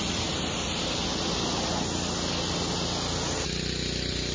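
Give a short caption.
Pressure washer running: a steady motor hum under the loud hiss of the water jet from the wand hitting a car's bodywork.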